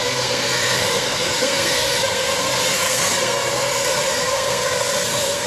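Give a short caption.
15-inch-gauge miniature steam locomotive drawing its coaches into the platform.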